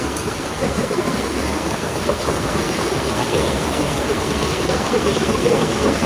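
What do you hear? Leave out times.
A stream of water flowing steadily.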